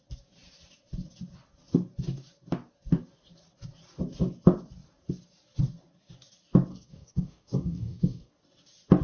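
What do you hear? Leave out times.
Bread dough being flattened by hand and rolled out with a wooden rolling pin on a silicone baking mat.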